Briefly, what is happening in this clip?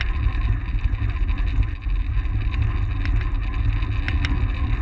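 Wind buffeting the microphone of a camera mounted on a track bike ridden at race speed.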